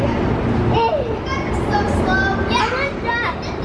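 Young children calling out and squealing in high voices, over a steady low rumble.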